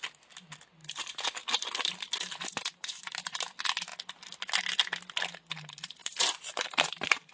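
Foil wrapper of a Pokémon Trick or Trade booster pack crinkling as it is handled, in quick irregular crackles starting about half a second in.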